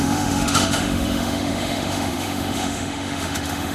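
A motorcycle engine running at a steady pitch, slowly fading.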